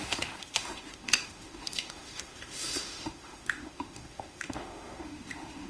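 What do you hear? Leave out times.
Crunching and chewing of hot-pepper-coated peanuts: a run of small crisp crunches and clicks, fairly quiet.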